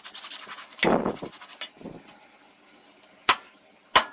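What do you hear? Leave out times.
Meat cleaver chopping raw chicken pieces on a wooden cutting board.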